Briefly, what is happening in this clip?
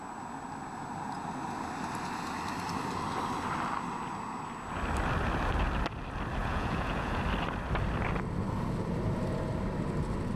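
Car driving on a road.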